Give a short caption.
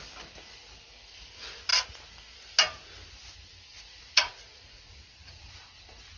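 Cubed potatoes frying in a pan of hot oil.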